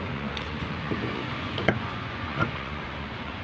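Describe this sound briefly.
Scissors snipping through cotton trouser fabric in short, scattered clicks over a steady background hum.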